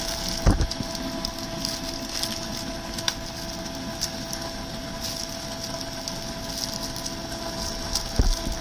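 Small plastic spice sachets crinkling and rustling as they are torn open and the powder is shaken out into a clay dish, with a dull thump about half a second in and another near the end, over a steady background hum.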